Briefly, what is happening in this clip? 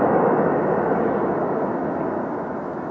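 Engine noise of a twin-engine wide-body jet airliner rolling out on the runway after landing. It is a broad, steady rush that fades gradually as the aircraft moves away.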